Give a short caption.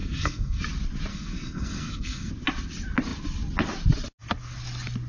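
Long thin wooden rolling pin knocking and rubbing on a wooden board as thin flatbread dough is rolled out and wrapped around the pin: a string of sharp irregular taps and clicks.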